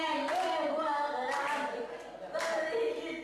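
Singing with hands clapping in time, about one clap a second.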